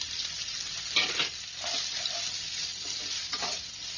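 Soaked soya chunks sizzling as they fry in hot mustard oil in a pan, with a spatula stirring and scraping them; the loudest stroke comes about a second in.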